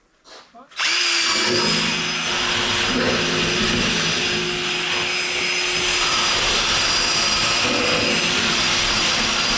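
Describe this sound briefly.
Angle grinder running with a steady high whine.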